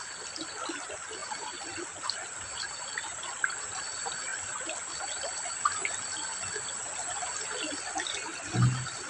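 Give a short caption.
Shallow stream flowing over gravel, a quiet steady trickle with faint small ticks.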